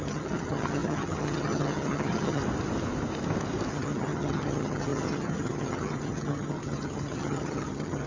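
Cyclone-force wind gusting with rain: a steady low rumble of wind on the microphone under a hiss of rain, swelling and easing slightly with the gusts.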